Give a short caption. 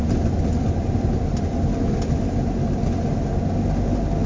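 Car driving, heard from inside the cabin: a steady rumble of engine and tyre noise, with a few faint ticks.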